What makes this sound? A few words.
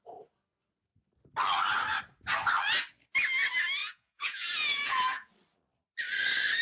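dog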